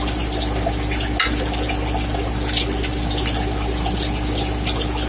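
Wet chewing and mouth smacking while eating crawfish étouffée: a scatter of small wet clicks, with one sharper click about a second in, over a faint steady hum.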